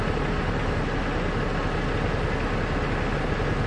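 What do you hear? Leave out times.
A steady engine drone with an even hum.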